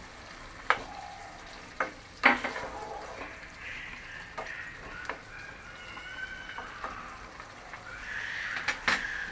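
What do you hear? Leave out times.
A thick prawn and potato curry simmering and sizzling in a non-stick kadai while a wooden spatula stirs it.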